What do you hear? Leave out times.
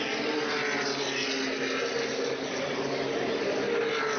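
Race car engines running past on the track, a continuous drone with passing cars swelling and falling in pitch several times.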